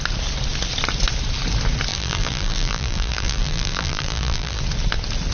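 Crackling wood fire: irregular sharp pops and snaps over a steady low rumble and hiss.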